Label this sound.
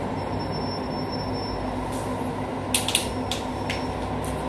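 clicks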